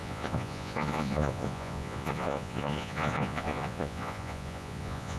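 Hollow knocks and clatters of plastic gear being handled: a large plastic water jug set down on the ground and PVC pipe traps moved about in a plastic bucket. The knocks come in a quick irregular run, the loudest about three seconds in.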